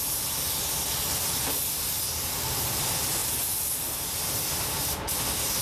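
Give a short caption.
Compressed-air gravity-feed paint spray gun hissing steadily as it sprays silver paint onto a car body panel.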